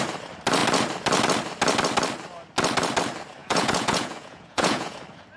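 F1 Firearms BDR-15 AR-15 rifle fired semi-automatically in a string of about eight shots in six seconds, each a sharp crack followed by a short echo.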